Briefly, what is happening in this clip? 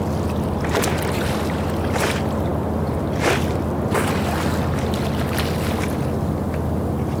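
A boat's motor idling with a steady low hum, and water lapping and splashing, with several short sharp splashes scattered through.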